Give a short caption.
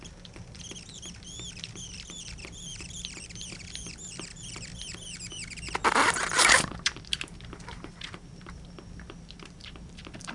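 Young kitten suckling milk from a nursing bottle.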